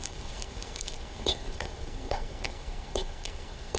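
Close-miked ASMR mouth sounds: short, wet clicks and pops from the lips and tongue, about two a second at an uneven pace, over faint hiss.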